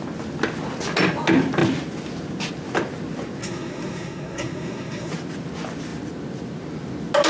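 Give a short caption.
Drill press boring into a crankshaft counterweight to remove weight for balancing.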